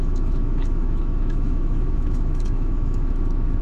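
Steady low hum inside a car's cabin, with a few faint mouth clicks of someone chewing fried chicken.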